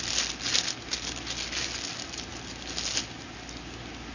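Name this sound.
plastic wrap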